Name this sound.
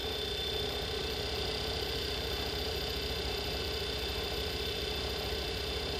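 lathe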